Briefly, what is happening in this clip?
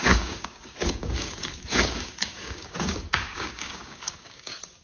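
Hands squeezing, folding and stretching a large mass of slime mixed with clay and glitter, making irregular wet crackling and popping.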